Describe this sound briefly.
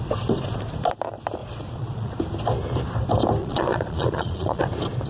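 Scattered small clicks, taps and rustling from a gloved hand working around the brake pedal bracket and wiring under a car's dashboard, over a steady low hum.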